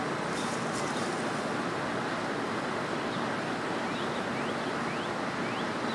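Steady outdoor background hiss, with a brief faint rustle about a second in and four faint, short rising chirps about two-thirds of the way through.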